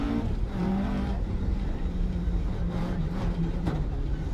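Rally car engine running steadily under load in second gear, heard from inside the cabin, with a short sharp tick a little before the end.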